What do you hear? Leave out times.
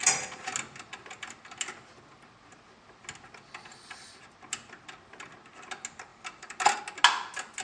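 Irregular clicks, taps and light rattles of hands handling and fitting wiring around an electric fan controller in a car's engine bay.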